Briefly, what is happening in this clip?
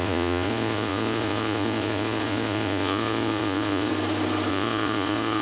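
Metal lathe running steadily with a low, even hum while turning a steel workpiece.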